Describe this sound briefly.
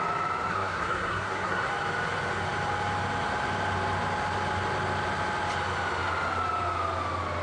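Bridgeport milling machine head run in low range: the spindle drive winds up to speed with a rising whine, runs steadily.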